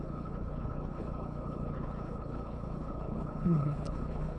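Bajaj Pulsar NS200's single-cylinder engine running steadily at an even pitch while riding.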